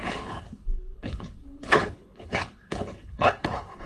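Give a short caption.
Spoon stirring and scraping through whipped cream mixed with chopped chocolate and banana in a stainless steel bowl.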